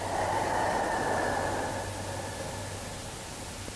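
A person's slow, soft breath: one long exhale that swells about a second in and fades away by about three seconds, as she rounds her spine in a slow cat-cow.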